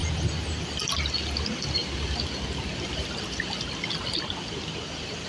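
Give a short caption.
River water trickling and dripping close by at the surface, small splashes and drips over a steady faint hiss.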